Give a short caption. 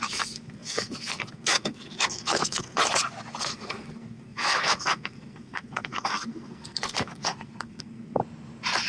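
Cardstock and patterned paper rustling, scraping and crinkling under the hands as pieces of a paper backpack are handled and pressed together, in short irregular bursts with little clicks.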